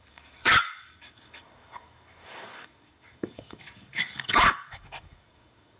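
Young Maltese dog giving two sharp, loud barks close to the microphone, about four seconds apart, during a burst of playful running, with small clicks and scuffs in between.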